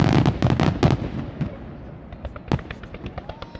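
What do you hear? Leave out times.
Aerial firework shells bursting.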